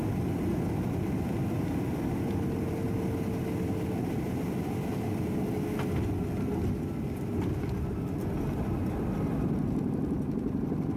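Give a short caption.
Cabin noise of a Boeing 737-300 landing: a loud, steady rumble of engines and airflow.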